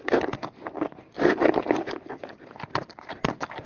Content warning
german shepherd eating dog food